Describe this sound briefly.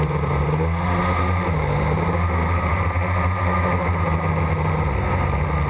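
Blade 350 quadcopter's electric motors and propellers humming steadily, heard from the camera carried on the drone.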